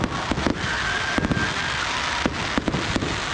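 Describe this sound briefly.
Fireworks display.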